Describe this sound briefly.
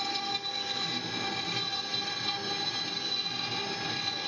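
CNC-6090 router spindle whining steadily as its cutter mills wet sandstone under a water-coolant spray, with a rough grinding noise of the cut beneath the whine.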